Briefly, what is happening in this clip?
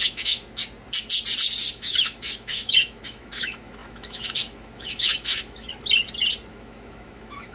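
Several budgerigars chirping and chattering in quick clusters of short, high chirps, broken by a few brief lulls.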